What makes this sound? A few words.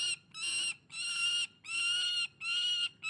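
bird of prey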